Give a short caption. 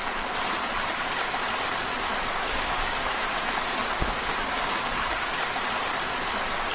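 Water pouring in a steady stream, a continuous splashing hiss.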